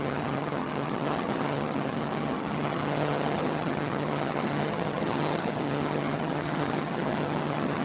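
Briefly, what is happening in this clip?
Kintetsu commuter train arriving, rolling slowly over the station's points and along the platform: a steady rumble of wheels on rails that grows louder.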